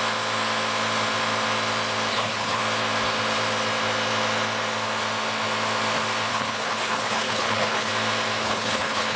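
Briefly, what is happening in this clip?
Mazda 626 engine held at steady high revs through a burnout, holding one unchanging pitch without a break.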